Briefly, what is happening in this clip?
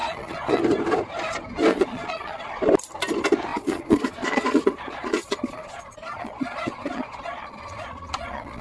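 Chickens clucking and calling throughout.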